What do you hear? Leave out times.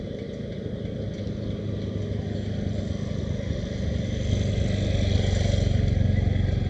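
Motor vehicles passing close by over a steady background of traffic noise.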